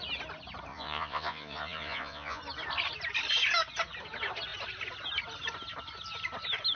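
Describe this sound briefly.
A flock of chickens clucking and calling while they feed, with a rooster crowing now and then.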